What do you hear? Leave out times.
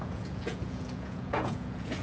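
A steady low mechanical hum, with a few sharp clicks and knocks scattered through it.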